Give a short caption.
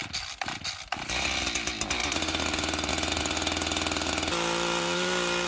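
Two-stroke chainsaw being pull-started: a few sharp cranking pulls.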